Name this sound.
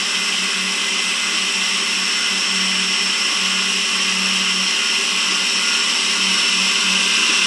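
stand mixer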